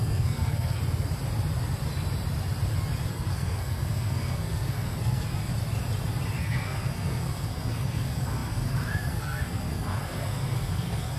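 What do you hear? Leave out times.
Outdoor ambience.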